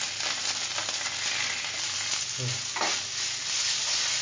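Onion, ginger and garlic paste sizzling in hot oil in a nonstick pan while a wooden spatula stirs and scrapes it, with a few sharper scrapes about two to three seconds in.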